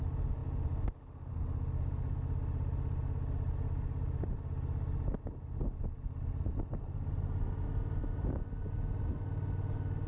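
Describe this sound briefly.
Yamaha FZ-07's parallel-twin engine running steadily at low revs.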